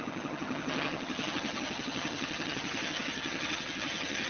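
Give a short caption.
Engine of a homemade circular sawbench running steadily, driving the large blade, while a coconut-wood log is fed through it.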